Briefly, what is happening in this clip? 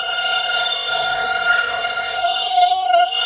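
Federal Signal 2001-SRN rotating electromechanical siren sounding its steady single tone for a test.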